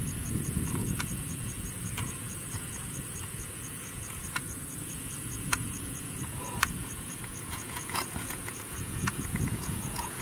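Insects chirring in a steady high-pitched trill with an even pulse, over a low rumble, with a few faint clicks.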